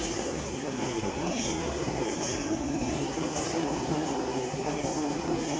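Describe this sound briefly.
Piccadilly line 1973 Tube Stock train pulling out of the platform and accelerating into the tunnel. Its traction motors make a tone that rises gently in pitch over a steady wheel-and-rail rumble.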